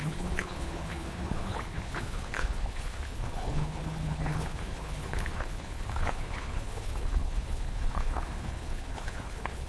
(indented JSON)
{
  "title": "ruin of german ammunition factory in Ludwikowice Klodzkie, Poland",
  "date": "2009-10-17 11:15:00",
  "description": "walking outside the bunkers",
  "latitude": "50.63",
  "longitude": "16.49",
  "altitude": "526",
  "timezone": "Europe/Berlin"
}